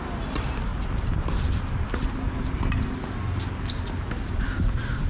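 Tennis ball struck by rackets and bouncing on the court in a rally: a series of sharp knocks less than a second apart.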